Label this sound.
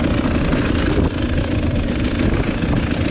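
dirt bike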